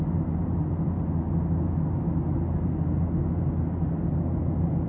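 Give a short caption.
Steady cabin noise of a Boeing 737-700 in cruise flight: a constant low rumble of air rushing past the fuselage together with the hum of its CFM56-7B engines, with a faint steady whine above it.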